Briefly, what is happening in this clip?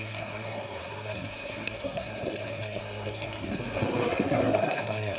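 Underwater sound of scuba breathing.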